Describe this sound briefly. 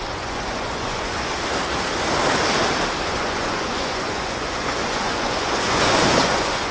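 Ocean surf washing onto a beach.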